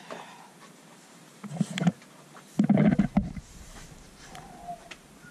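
Two short bursts of rumbling and knocking on the camera's microphone, about a second apart near the middle, as it is jostled while scrambling over rock.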